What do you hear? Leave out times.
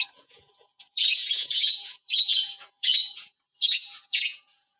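Budgerigars chirping in fast, rapidly repeated calls.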